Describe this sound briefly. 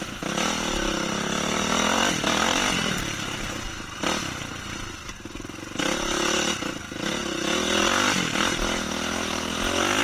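Honda CRF dirt bike's four-stroke engine being ridden hard, its pitch rising and falling over and over as the throttle is opened and closed and the gears are shifted. Short knocks from the bike bouncing over the track run through it.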